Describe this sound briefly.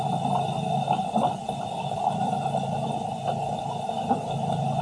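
Underwater ambience picked up by a submerged camera's microphone: a steady muffled hum with faint scattered clicks.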